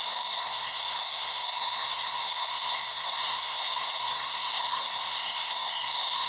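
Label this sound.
hiss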